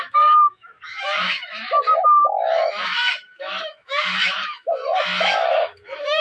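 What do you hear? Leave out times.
Birds calling.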